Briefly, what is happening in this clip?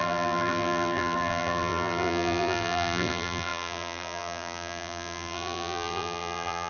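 Motor of a small radio-controlled model airplane in flight, a buzzing whine whose pitch rises and falls again and again as it changes speed and distance.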